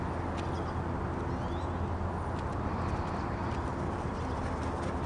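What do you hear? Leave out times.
Steady low hum of a nearby idling vehicle engine.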